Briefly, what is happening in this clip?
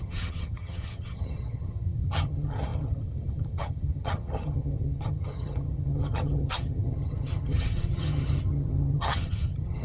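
The flexible gold nib of a Waterman 22 Taper Cap fountain pen scratching across paper in many short, quick strokes as calligraphy is written.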